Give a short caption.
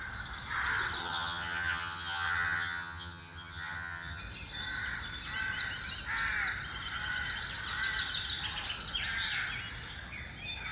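Field recording of many wild birds singing and calling at once, their songs overlapping in a dense, continuous chorus of chirps and trills.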